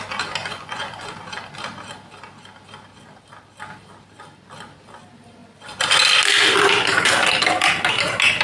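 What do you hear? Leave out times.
A plastic ball rolling through a plastic marble run.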